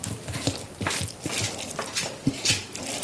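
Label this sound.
hand mixing food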